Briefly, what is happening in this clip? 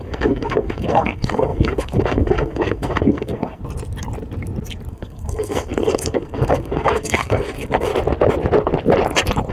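Close-miked eating of black bean sauce noodles and sauce-glazed fried chicken: biting, crunching and chewing.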